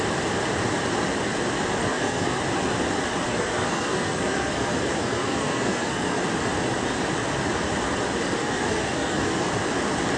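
Steady rushing of a rocky brook's flowing water.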